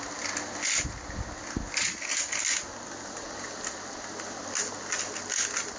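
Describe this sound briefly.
Plastic 3x3 Rubik's cube being turned by hand: sharp clicks and clacks of the layers snapping round, coming in irregular quick bursts with short pauses between.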